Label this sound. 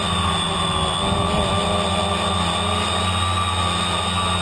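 drone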